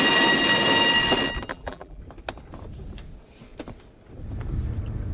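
Sailboat's cockpit sheet winch spinning fast with a loud buzzing whir for under two seconds as the sheet runs around the drum. A few separate ratchet clicks follow as the winch is worked by hand. Wind rumbles on the microphone near the end.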